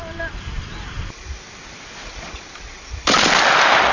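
A few short, repeated bird calls at the start, then two shotgun shots from a duck blind: a loud blast about three seconds in with a long echoing tail, and a second shot about a second later.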